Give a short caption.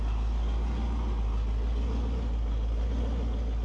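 Freshly built Holden 355 stroker V8, with a Sig Erson TQ30 cam and Edelbrock carburettor, running steadily on an engine test stand during its bench test and sounding healthy.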